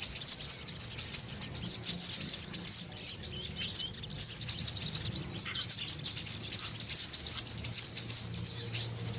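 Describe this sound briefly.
A dense, noisy chorus of many small songbirds, a mixed bird-lure recording. Fast, high-pitched chirps and twittering overlap without a break.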